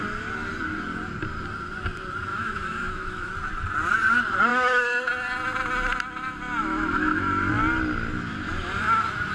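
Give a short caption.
Motocross bike engine revving hard and dropping back as the rider shifts gears and rolls on and off the throttle, pitch rising and falling over and over.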